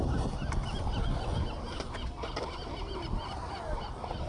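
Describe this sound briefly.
Skateboard wheels rolling and carving on the concrete of a skatepark bowl.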